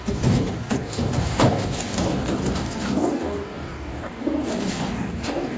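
Fantail pigeons cooing in a cage: a run of low, repeated coos from a displaying bird, with a few light clicks among them.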